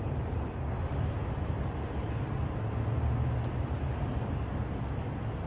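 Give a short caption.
MPI MP36PH-3C diesel-electric locomotive.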